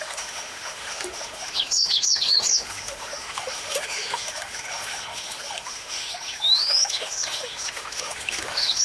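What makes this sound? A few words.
songbird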